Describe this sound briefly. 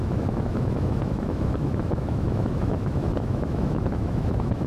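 Steady wind noise on the microphone and low road rumble from a car driving, recorded by a camera mounted on the car's roof.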